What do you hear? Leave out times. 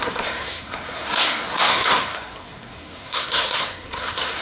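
Stiff clear plastic blister packaging of a boxed action figure being handled and pried open: irregular crackles and clicks, with a few sharp snaps of plastic.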